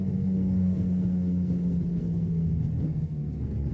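Motorcycle engine running at a steady cruise, its pitch sinking slowly as the revs ease off, under rushing wind noise.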